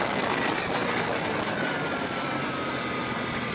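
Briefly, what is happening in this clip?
Racing motorcycle engines running hard on a track with wind rush.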